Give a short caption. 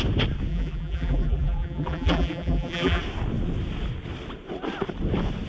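Heavy wind buffeting an action camera's microphone as a snowboarder rides fast through deep powder, with the rushing hiss of the board and snow spray surging at each turn.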